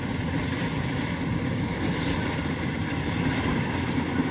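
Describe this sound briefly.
Engine of a heavy towing vehicle hauling stacked combine harvesters, running steadily.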